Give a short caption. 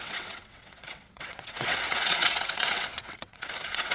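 Gritty crunching and scraping in two long stretches.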